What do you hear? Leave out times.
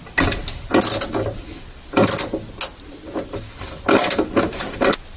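Ratchet wrench clicking in irregular bursts, with short pauses, as screws are loosened on a furnace's draft inducer motor housing.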